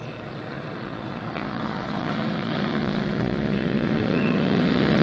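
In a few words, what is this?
car engine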